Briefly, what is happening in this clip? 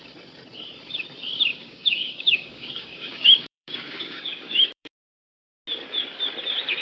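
Birds chirping on an old film soundtrack: many short, high chirps over a faint hiss.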